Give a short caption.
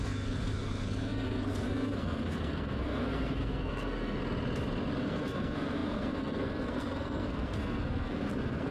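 BMW G310GS single-cylinder engine pulling the motorcycle along a rough dirt track, its pitch shifting up and down with the throttle, over steady road and wind noise with scattered ticks.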